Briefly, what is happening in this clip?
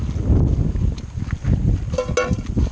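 Wind buffeting the microphone in heavy, uneven gusts, over rustling and steps through salt-marsh grass and mud.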